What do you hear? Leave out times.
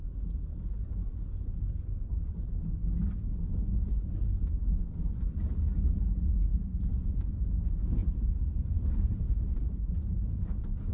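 Honda Ridgeline pickup truck driving: a steady low rumble with scattered knocks and rattles.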